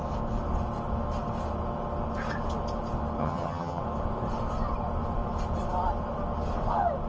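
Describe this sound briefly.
A steady low rumble with a constant hum, over faint children's voices and light clicks from kids bouncing on a backyard trampoline.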